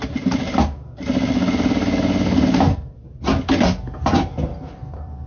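Industrial sewing machine running in one steady burst of about two seconds, stitching closed the turning opening of a bag lining. A few short knocks and fabric rustles follow as the work is handled.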